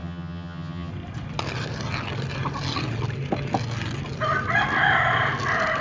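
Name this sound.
rooster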